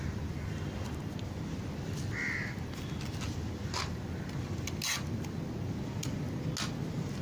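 A crow caws once about two and a half seconds in, over a steady low background hum. A few sharp clicks or taps are heard, the loudest about five seconds in.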